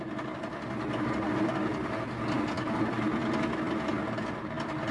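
Honda GX160 single-cylinder four-stroke engine running steadily, driving a Mahkota MCC-4200 grass chopper's rotor with nothing fed into the hopper.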